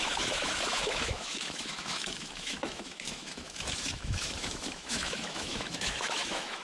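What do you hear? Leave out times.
Mountain bike tyres rolling through mud and standing puddles, splashing, with frequent short knocks and rattles from the bike over the rough, wet trail.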